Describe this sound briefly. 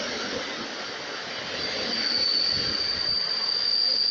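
Passenger train coaches rolling past at the platform, with steady wheel and running noise.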